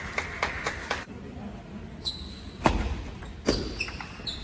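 Table tennis ball clicking off paddles and the table in a rally, with fainter clicks from other tables; two louder knocks, one just before 3 seconds in and one just before 4.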